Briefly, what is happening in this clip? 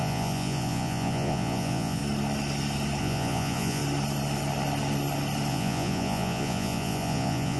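AgustaWestland AW109 helicopter on the ground, its twin turboshaft engines running with the main rotor turning slowly.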